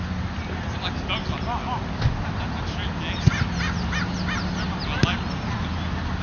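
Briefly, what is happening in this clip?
Players' distant shouts and calls across a soccer field, in short scattered bursts, with a few sharp knocks and a steady low hum underneath.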